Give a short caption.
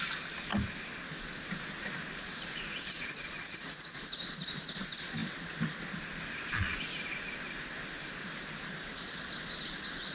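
Swamp ambience.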